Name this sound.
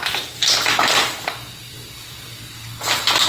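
plastic pouch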